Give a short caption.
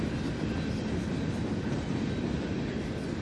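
Freight cars of a Canadian National train (boxcars, covered hoppers and tank cars) rolling past.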